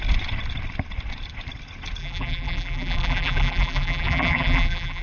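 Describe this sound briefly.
Mountain bike descending a dirt trail at speed: wind buffeting the microphone over a rumble of tyres on dirt, with frequent knocks and rattles as the bike hits bumps.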